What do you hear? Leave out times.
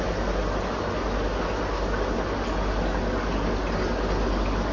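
Aquarium water bubbling and trickling steadily from air stones and filters, over a steady low hum of pumps.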